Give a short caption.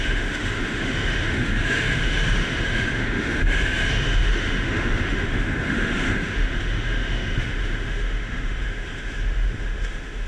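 Snowboard sliding and carving on packed, groomed snow: a steady scraping hiss of the base and edges that swells and eases through the turns, with wind on the microphone.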